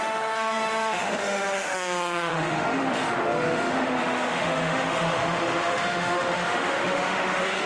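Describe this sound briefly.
A pack of pure stock race cars running hard together, many engine notes overlapping.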